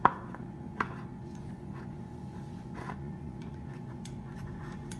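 Sharp clicks and knocks of a greased one-piece BMX seat and seat post being handled and pushed down into the frame's seat tube: two clear clicks about a second apart near the start, then a fainter knock and a few light ticks, over a steady low hum.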